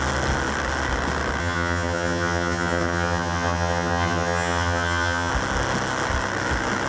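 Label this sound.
motorcycle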